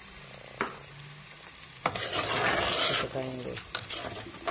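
Boiled chana dal going into hot oil and chicken masala in a clay handi, starting to sizzle loudly about two seconds in. A metal spoon stirs and scrapes it around the pot, with a second burst of sizzling near the end.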